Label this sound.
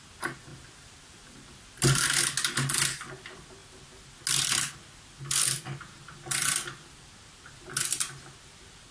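ratchet wrench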